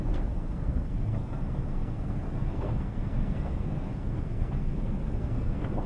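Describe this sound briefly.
In-cabin sound of a Hyundai Tucson JM with the 2.0 petrol engine driving on a rough unpaved road: a steady low rumble of engine and tyres, with a few light knocks and rattles scattered through.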